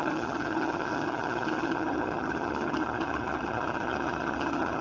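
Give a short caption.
Motorcycle engine running steadily.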